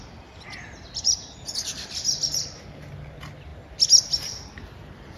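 Barn swallows twittering: short clusters of high chirps, three main bursts a second or two apart, with fainter calls between.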